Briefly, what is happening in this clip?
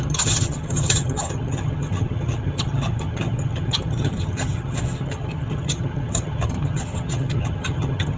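Close-miked eating with the fingers: chewing and small mouth clicks throughout.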